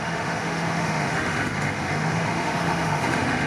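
Off-road 4x4 engine idling steadily while a winch cable is being taken up, the cable not yet pulled tight.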